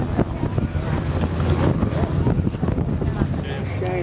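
B-17 Flying Fortress's four Wright Cyclone radial engines running with a steady low drone as the bomber rolls away down the runway, with wind buffeting the microphone.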